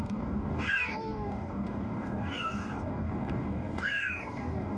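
Pet cats in carriers meowing: three drawn-out meows about a second and a half apart, each rising then falling in pitch. The cats are complaining about the car ride, which they hate.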